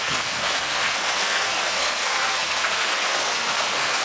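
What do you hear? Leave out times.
Hailstorm: a steady, dense hiss of hailstones falling and striking the ground and roofs.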